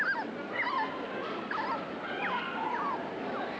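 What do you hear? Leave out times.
Many dogs yelping and whining.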